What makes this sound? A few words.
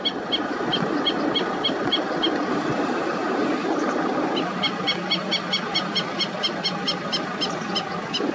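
animal call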